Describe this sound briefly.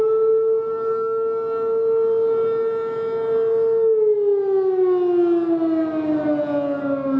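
ACA P-10 single-tone electromechanical outdoor warning siren sounding the attack signal.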